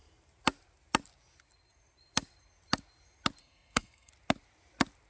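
A wooden baton knocking on the spine of a Joe Vogel Evo-X fixed-blade knife, driving it through a knotty split log: nine sharp knocks, two near the start and then, after a short pause, seven more at about two a second.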